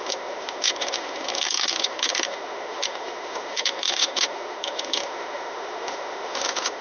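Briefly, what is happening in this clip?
Irregular metallic clinks, taps and short clattering scrapes of hand tools and metal chainsaw parts being handled during reassembly of a Poulan Super 31 chainsaw.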